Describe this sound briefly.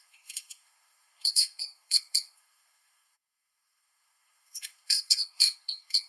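Small rodent squeaking.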